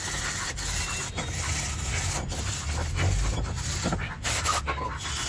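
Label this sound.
brush scrubbing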